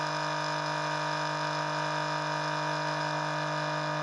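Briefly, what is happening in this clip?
Kubota compact tractor's diesel engine running steadily at a constant speed.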